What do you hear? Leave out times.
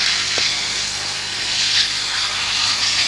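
Locomotive standing with its engine running: a steady low hum under a constant hiss.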